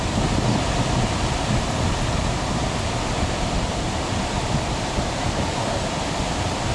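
Waterfall rushing steadily, an even roar of falling water with no breaks.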